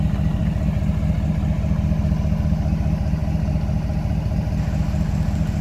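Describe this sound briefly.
Ram pickup truck's engine idling steadily.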